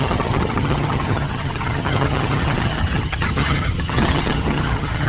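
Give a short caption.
Wind buffeting the camera microphone as an Ibis Ripmo mountain bike descends a rocky dirt trail at speed.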